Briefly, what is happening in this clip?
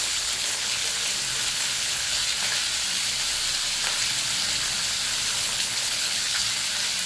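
Grass carp steaks, rubbed with salt and turmeric, sizzling steadily in hot vegetable oil in a steel kadai as they are laid in one after another. The sizzle starts suddenly as the first piece hits the oil.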